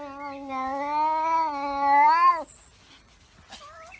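A cat yowling: one long call of about two and a half seconds that rises at the end and then breaks off. A short, faint call follows near the end.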